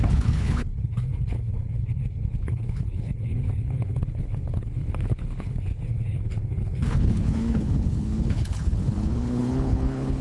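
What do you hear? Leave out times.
Polonez 2000 Rally car's engine and road rumble heard from inside the cabin at speed.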